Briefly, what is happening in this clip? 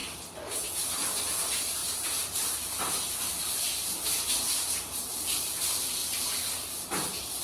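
Handheld shower head spraying water while rinsing a dog.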